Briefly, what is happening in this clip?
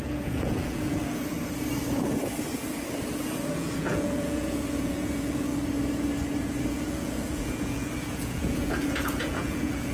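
Hyundai hydraulic excavator's diesel engine running steadily while the machine works, with a few short knocks and clanks now and then.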